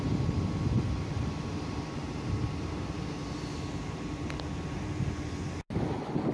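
Steady low outdoor rumble with a faint steady hum. It cuts off abruptly about five and a half seconds in, and gusts of wind then buffet the microphone.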